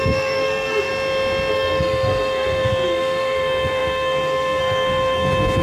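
Hydraulic drive of a truck-mounted aerial work platform running with a steady, high whine while the basket is raised.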